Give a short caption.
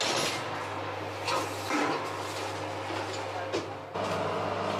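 Metal baking tray and oven shelf clanking as a tray of pastries is handled at an open oven with oven gloves.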